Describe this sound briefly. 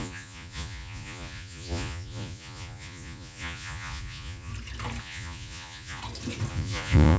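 Tap water running into a stainless steel sink and a small metal bowl while potatoes are rubbed clean by hand under the stream.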